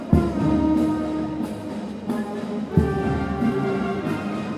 Plaza de Armas de Lima, Perú ( main square)
in this square is located the palace of government, this place is a shift of the palace guard, accompanied by the band of the Hussars of Junin. The band improvises whith the condor pasa and Superman soundtrack present on this track. In front there is local public and tourists.
Lima District, Peru, 18 July 2011